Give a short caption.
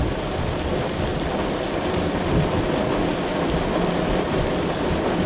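Steady rain sound, an even hiss.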